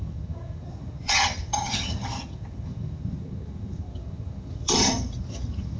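A metal spoon clinking against a stainless-steel cooking pot as chicken adobo is spooned out onto a plate of rice: two sharp clinks, about a second in and again about four and a half seconds in, each with a short ring.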